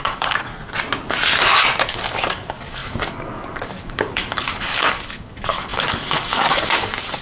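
Packaging being handled during a phone unboxing: the crinkle and rustle of a printed card sleeve and a thin clear plastic case coming off the phone, with many small scattered clicks and taps. The densest rustling comes about a second in.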